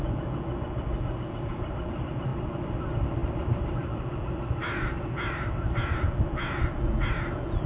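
A crow cawing five times in an even series, about two calls a second, over a steady low rumble.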